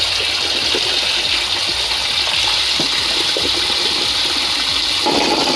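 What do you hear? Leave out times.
Kitchen tap running in a spray onto root crops in a stainless steel basin in the sink as they are washed by hand.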